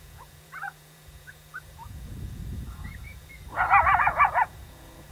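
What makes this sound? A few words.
coyote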